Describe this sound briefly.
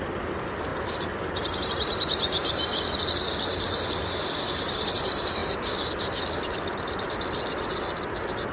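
Insects trilling.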